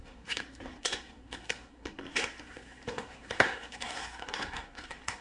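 Cardboard box packaging being opened and a clear plastic blister tray slid out and handled: scattered clicks, scrapes and crinkles, with one sharper snap about three seconds in followed by a short plastic rustle.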